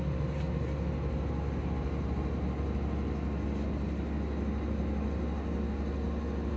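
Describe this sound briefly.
Steady low machine hum.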